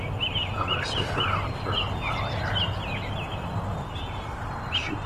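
Birds chirping: short, hooked notes repeated several times a second, over a steady low background rumble.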